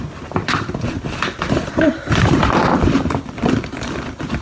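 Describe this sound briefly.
A paper gift bag rustling and crinkling as a hand rummages inside it, with light knocks of the items being handled.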